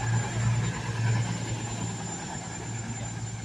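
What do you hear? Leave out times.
CrossCountry Voyager diesel multiple unit moving slowly past.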